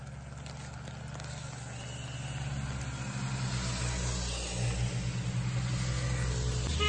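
Race escort motorbike engines running steadily and getting louder as they come up the road behind a lone cyclist, with a hiss rising alongside. The hum shifts abruptly to a deeper tone near the end.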